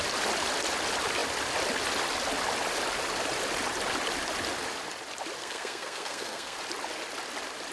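Mountain trout stream rushing over rocks, a steady wash of running water that drops a little in level about four and a half seconds in.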